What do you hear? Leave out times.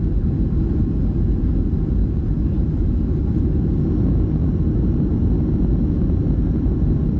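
Cabin noise of a Boeing 737-300 rolling on the ground: a steady, deep rumble from its CFM56 engines and the wheels, heard from inside the cabin.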